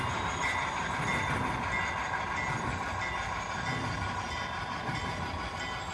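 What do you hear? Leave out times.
Model diesel locomotive running slowly along layout track: a steady rumbling train sound.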